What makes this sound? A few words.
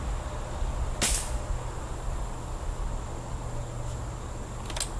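air rifle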